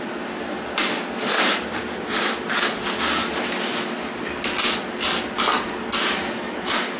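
Plastic litter scoop stirring and raking cat litter mixed with raw cassava flour in a plastic tray: a series of short, irregular scraping rustles of loose granules.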